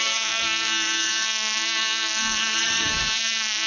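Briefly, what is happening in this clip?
Small Cox glow-plug two-stroke model engine running steadily at high speed, turning its propeller: a loud, high, buzzing whine that wavers slightly in pitch.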